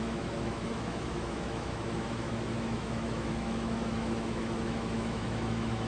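Steady mechanical hum and rumble on a subway platform: an even roar with a few steady droning tones, with no sudden sounds and a slight swell near the end.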